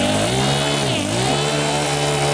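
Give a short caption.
Model airplane engine on a Great Planes Seawind RC seaplane being run up while the plane is held in the shallows: idling.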